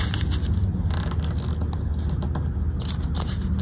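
Origami paper being folded and creased by hand on a tabletop: a run of small crinkles and crackles as the fingers press the folds flat.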